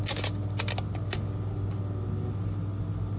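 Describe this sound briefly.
Small hard parts being handled.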